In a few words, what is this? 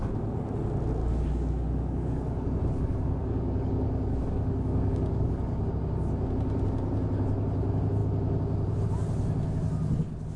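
bus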